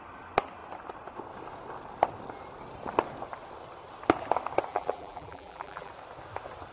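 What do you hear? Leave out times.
Firecrackers popping.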